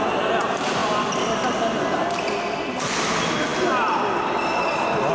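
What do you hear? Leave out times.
Echoing badminton hall: sharp racket hits on shuttlecocks and short sneaker squeaks on the court floor, over a steady murmur of voices.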